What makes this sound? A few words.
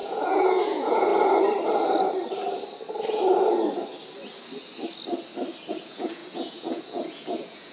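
animals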